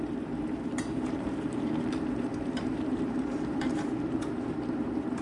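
A pot of kimchi and bean-sprout ramen bubbling steadily on the stove, with a couple of light clicks from utensils against the pot.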